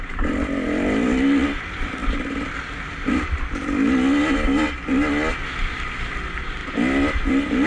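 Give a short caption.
Enduro motorcycle engine revving in repeated bursts as the throttle is opened and closed, its pitch sweeping up and down.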